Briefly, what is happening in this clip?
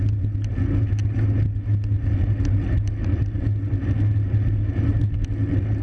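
Steady wind rush and road rumble on the camera microphone of a racing bicycle ridden at speed, with scattered small clicks.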